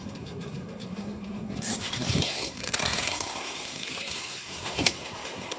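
A glass entrance door being pulled open and walked through, with a steady low hum at first, a rush of noise as the door opens, and one sharp clack about five seconds in.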